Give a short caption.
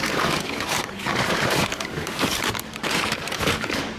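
Paper bags of seed potatoes crinkling and rustling as they are handled close to the microphone, in irregular crackling bursts.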